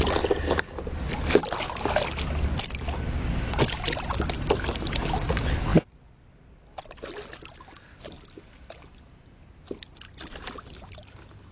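Wind rumbling on the camera microphone over scattered clicks and small splashes from handling the line and fish beside a kayak. The wind noise cuts off suddenly about five and a half seconds in, leaving faint splashes and knocks.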